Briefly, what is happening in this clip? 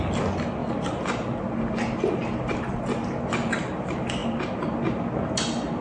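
Close-up eating sounds: wet chewing and crunching of raw vegetables and rice eaten by hand, with many small clicks as fingers pick and scrape rice on a stone plate.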